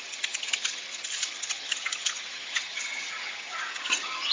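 Food frying in hot oil in a pan: irregular sharp crackles and pops, several a second, over a faint sizzle.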